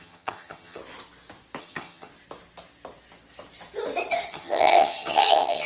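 Light taps about twice a second, then loud, hearty laughter from about four seconds in.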